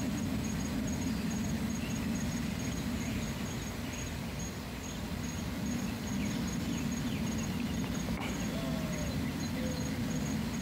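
Insect chirping: a faint, steady train of short high-pitched pulses, evenly spaced, over a low rumble. One sharp click comes about eight seconds in.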